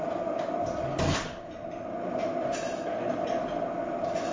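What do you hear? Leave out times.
A steady whistling hiss of gas at the flare pipe and piping of a Pattin Brothers oilfield engine.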